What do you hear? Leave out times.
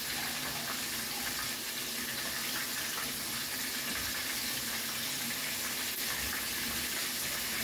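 Tempura frying in hot oil in a pan: a steady sizzle, with scattered light clicks of the utensil turning the pieces.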